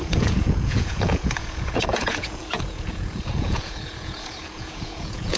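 Wind rumbling on the microphone, with a cluster of sharp clicks and knocks about one and a half seconds in and another near the end.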